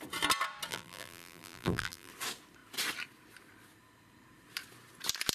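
Metal clinks and knocks from handling brake pads and caliper parts, with one heavier thump about one and a half seconds in. Near the end, an aerosol can of copper grease is shaken, and its mixing ball rattles in a quick run of sharp clicks.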